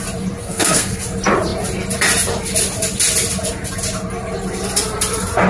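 About six short, irregular taps and clicks as small white-eyes hop about a wire birdcage, landing on its perches and bars.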